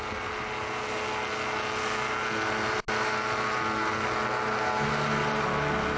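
Powered parachute engine and propeller running hard on the takeoff run, a steady drone. The sound drops out for an instant about two and a half seconds in.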